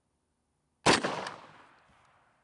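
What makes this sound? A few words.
rifle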